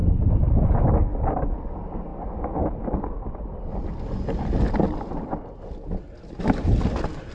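Wind rushing over the microphone on a mountain bike descending a dirt singletrack, with the tyres and bike rattling underneath. From about three and a half seconds in, sharper clatter and knocks as the bike rides over rough, rocky ground.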